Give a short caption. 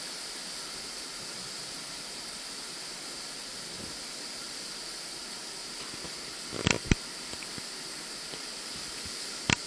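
Steady rushing hiss of the Neglinnaya river's water flowing through its underground collector tunnel.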